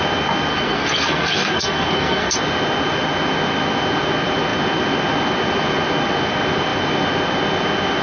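Steady hum and thin high whine in a Boeing 747-400 freighter's cockpit during engine start, with engines 3 and 4 spooling up and the APU running. A few sharp clicks come between about a second and a half and two and a half seconds in.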